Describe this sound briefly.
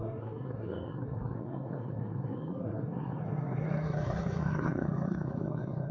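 Steady engine and road noise of a vehicle travelling along a road.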